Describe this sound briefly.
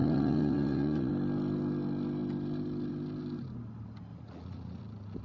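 Yamaha Grizzly 700 ATV's single-cylinder engine running at steady high revs as it pulls away, getting fainter with distance.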